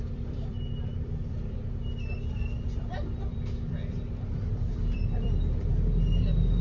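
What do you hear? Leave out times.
Cabin noise inside a New Routemaster hybrid double-decker bus on the move: a steady drivetrain hum with a constant tone over a low rumble, and faint passenger voices.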